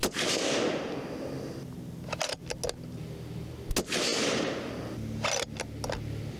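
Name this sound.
rifle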